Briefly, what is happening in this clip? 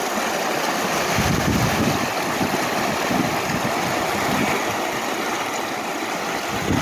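Steady rush of flowing river water, with gusts of wind buffeting the microphone in irregular low bursts.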